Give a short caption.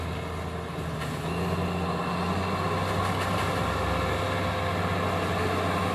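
Crawler bulldozer's diesel engine running steadily as it pushes coal over a stockpile.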